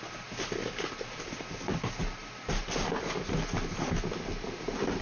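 Cardboard hobby boxes being handled and pulled out of a cardboard shipping case: irregular rustling and scraping of cardboard and packing paper, with light knocks of box against box, starting about half a second in.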